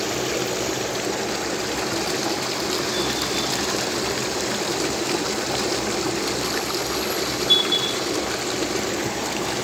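Steady rush of flowing water from a turbulent, foaming current.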